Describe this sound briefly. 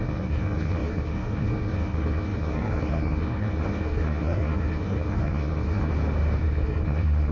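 Triumph Sprint GT's 1050 cc three-cylinder engine running on the move under a steady rush of wind and road noise.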